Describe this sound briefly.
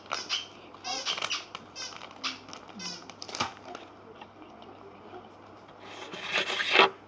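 Rustling and rubbing of toy packaging being handled, in repeated bursts.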